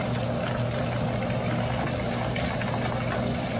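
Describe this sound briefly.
Squid rings deep-frying in a saucepan of hot oil.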